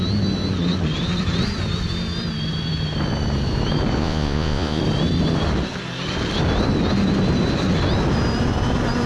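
Quadcopter's brushless motors and propellers, heard from a camera mounted on the craft in flight: a high motor whine that wavers in pitch as the throttle changes, over a low propeller hum and rushing air noise that grows louder about six to eight seconds in.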